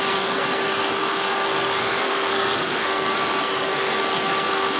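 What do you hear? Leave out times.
Sport motorcycle engine running at high, steady revs at motorway speed, under heavy wind rush on the bike's on-board microphone.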